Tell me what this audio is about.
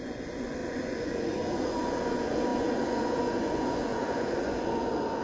Soundscapes > Urban
Passing Tram 12
A sound of a tram passing by. The sound was recorded from Tampere, next to the tracks on the street. The sound was sampled in a slightly windy afternoon using a phone, Redmi Note 10 Pro. It has been recorded for a course project about sound classification.
outside, city, trolley, field-recording, traffic, tram, street, urban